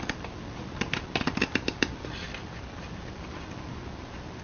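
Fabric scissors snipping through Aida cloth, quiet and crisp: a couple of snips at the start, then a quick run of them a second or so in.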